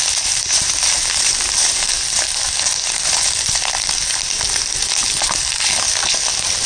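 Vegetables and ham sizzling in an aluminium foil tray over a charcoal shichirin: a steady hiss with many small crackles. The tray has no oil in it, so the food is frying dry and starting to scorch.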